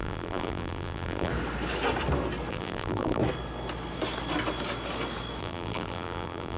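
Scattered plastic knocks, clicks and rustling as a dehumidifier's casing is handled during repair, the loudest cluster about three seconds in, over a faint steady low hum.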